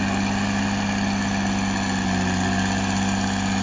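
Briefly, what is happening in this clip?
CAT D6R XL bulldozer's diesel engine running steadily with a low hum.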